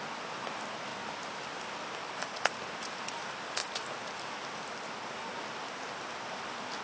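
Steady water hiss with scattered sharp ticks like drops landing on a surface; the loudest tick comes a little under a third of the way in.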